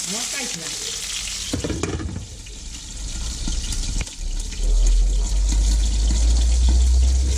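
Flour-dredged whole fish sizzling as they pan-fry in oil over medium heat, a steady hiss with the pan soon covered by a glass lid. A loud low rumble joins in for the last few seconds.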